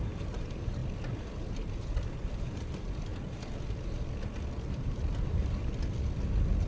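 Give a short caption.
Wind buffeting the camera microphone on a moving bicycle, a steady low rumble of rushing air mixed with tyre noise on pavement.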